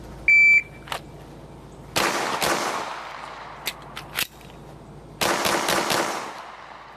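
A shot timer beeps once, then a red-dot handgun fires two quick shots. Two short clicks follow during the one-handed magazine reload, then four shots in fast cadence, each ringing out across the range.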